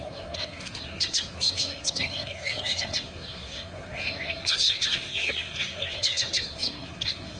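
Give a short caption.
A flock of house sparrows chirping busily, many short chirps overlapping.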